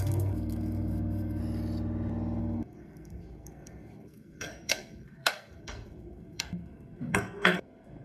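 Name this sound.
tap water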